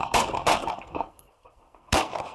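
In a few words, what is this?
pistol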